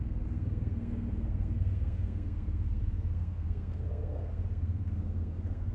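Steady low rumble with a continuous deep hum, and a brief fainter higher hum about three and a half seconds in.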